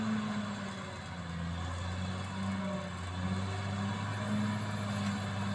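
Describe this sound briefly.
Caterpillar D6R XL bulldozer's diesel engine working under load as the dozer pushes soil. Its pitch sags and climbs.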